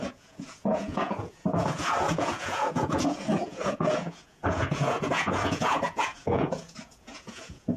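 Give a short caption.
Hand woodworking.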